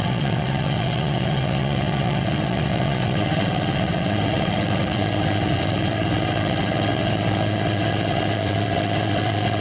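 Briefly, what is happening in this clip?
Late model stock car's V8 engine heard from inside the cockpit, running steadily at low speed.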